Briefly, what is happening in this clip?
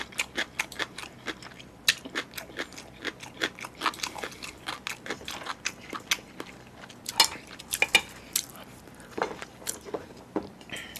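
Close-miked eating of chewy spicy instant noodles.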